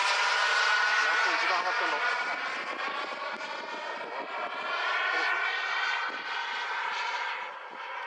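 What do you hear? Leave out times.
Radio-controlled model MiG-29 jet flying past with a steady engine whine.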